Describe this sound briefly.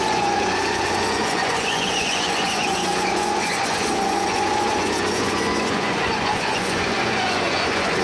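Go-kart engine heard from on board the kart, running hard, its revs rising and falling again and again through the laps.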